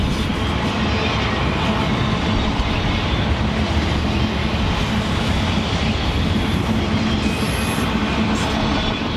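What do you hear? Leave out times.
Freight train rolling past at close range: a steady loud rumble and rattle of wheels and cars on the rails.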